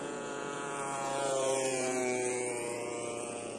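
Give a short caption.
Radio-controlled model warbird's motor and propeller flying past.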